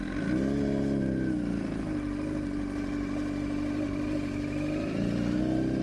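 Sport motorcycle engine running at low revs during a slow U-turn. The revs rise and fall back twice, briefly about half a second in and again about five seconds in.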